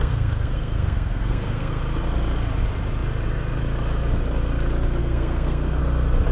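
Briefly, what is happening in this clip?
Motorcycle riding along, its engine and the wind making a steady low rumble.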